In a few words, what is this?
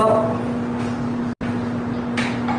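salt shaker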